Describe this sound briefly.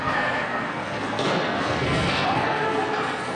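Ice hockey play in an arena: thuds of players and the puck hitting the boards, with scattered voices from the spectators.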